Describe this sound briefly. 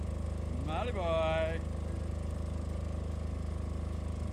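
A steady low motor drone holding several fixed tones, from an unseen engine.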